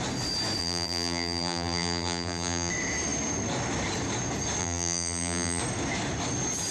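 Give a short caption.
R142A subway train rounding a sharp curve on elevated track, its wheels squealing in high, steady tones that come and go over the rumble of the cars on the rails.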